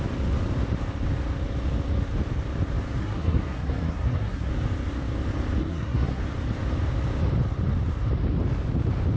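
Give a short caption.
Heavy wind rush and buffeting on the camera microphone of a Kawasaki KLR 650 at road speed, with the bike's single-cylinder engine running steadily underneath.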